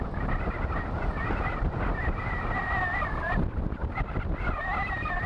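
Heavy wind buffeting on a helmet-mounted GoPro's microphone while riding a road bike at race speed. A wavering high-pitched tone runs for about three seconds, breaks off, and returns for about a second and a half near the end.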